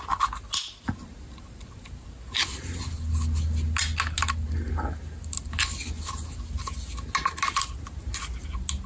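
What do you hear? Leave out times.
Flat-blade screwdriver prying at the breaker plate of a 1946–48 Ford flathead distributor: scattered sharp metallic clicks and taps as the blade works against the steel plate to pry it loose.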